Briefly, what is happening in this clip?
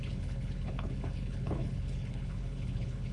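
Two wooden spoons tossing raw chicken pieces in a soy sauce and vinegar marinade in a glass bowl: wet squelching and sloshing with scattered clicks of the spoons against the bowl, over a steady low hum.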